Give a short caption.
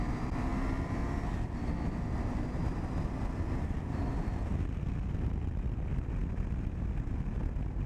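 The KTM 790 Adventure's 799cc LC8c parallel-twin engine is accelerating hard through the gears. Its note climbs in pitch.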